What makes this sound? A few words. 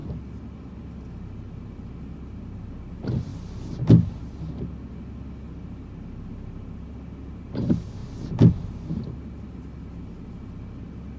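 windshield wiper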